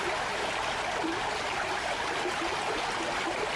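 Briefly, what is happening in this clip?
Woodland stream flowing steadily.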